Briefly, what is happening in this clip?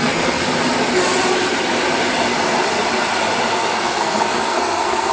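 ED72Ac electric multiple unit running close past a station platform, with loud rushing wheel-and-rail noise.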